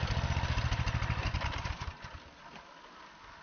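Small minibike engine idling with a fast, even pulse, then shut off about two seconds in.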